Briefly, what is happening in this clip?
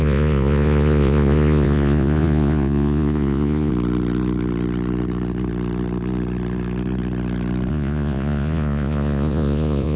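Honda CB1000R's inline-four engine idling steadily through a CS Racing full aftermarket exhaust.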